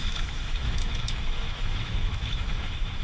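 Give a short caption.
Wind rushing over the microphone and the rumble of mountain bike tyres rolling fast over a gravel trail, with scattered clicks and rattles from the bike.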